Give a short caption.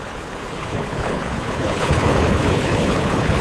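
Wind blowing across the microphone.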